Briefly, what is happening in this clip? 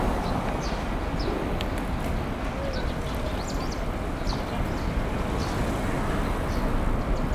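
Street ambience heard from a moving bicycle.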